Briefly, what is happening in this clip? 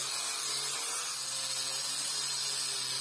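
Electric angle grinder with an abrasive sanding disc running continuously against a steel knife blade made from an old handsaw, grinding off rust and polishing the steel.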